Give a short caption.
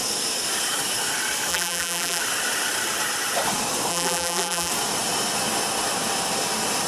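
Cessna 172's piston engine turning over at idle, heard inside the cockpit as the plane rolls out along the runway after landing: a steady drone with a broad rushing noise.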